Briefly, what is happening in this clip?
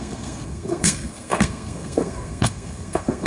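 Fireworks going off.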